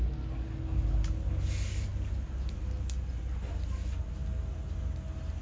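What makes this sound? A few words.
engine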